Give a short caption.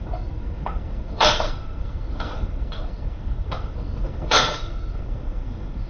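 A heavy cast-iron bench vise set down on a steel plate with a clank.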